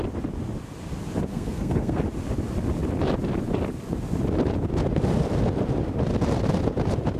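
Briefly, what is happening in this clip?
Strong wind buffeting the camcorder microphone.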